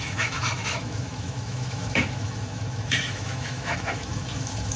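Chive pockets sizzling steadily as they pan-fry in oil in a large wok, with two sharp clicks about two and three seconds in.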